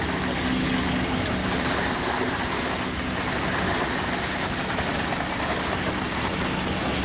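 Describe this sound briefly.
Heavy diesel construction machinery, a tracked excavator and a concrete mixer truck, running steadily with a constant engine drone, under the chatter of a crowd of many people talking at once.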